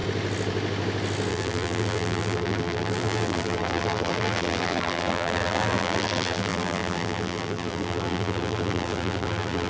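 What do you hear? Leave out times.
Motorway traffic with heavy trucks and cars running, a steady engine hum throughout, and voices faintly in the background.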